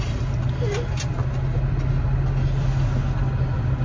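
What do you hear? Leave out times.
Steady low hum of a car's engine idling, heard inside the cabin.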